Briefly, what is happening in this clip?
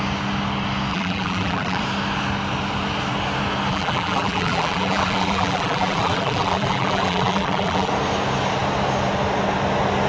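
Cabin noise of a large four-engined jet airliner on final approach.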